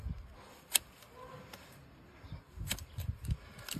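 Large flat hoof knife being pressed through a donkey's hoof horn onto a wooden trimming stand: sharp cracks as slices of horn are cut, with dull knocks of the hoof and blade on the wood, about half a dozen times.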